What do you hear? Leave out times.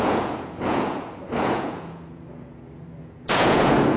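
Gunshots on a shooting range, each with a ringing tail.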